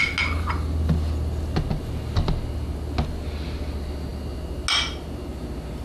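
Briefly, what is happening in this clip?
Small glass prep bowls clinking against each other a few times as a spice mix is tipped from one to the other.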